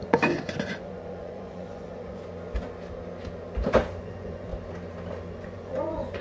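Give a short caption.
Ceramic bowl knocking and clinking against the counter and cutting board: a handful of sharp, separate knocks with brief ringing.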